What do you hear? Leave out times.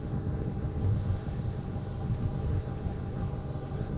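Protherm Lynx 24 kW gas boiler running: a steady low hum with an even hiss over it.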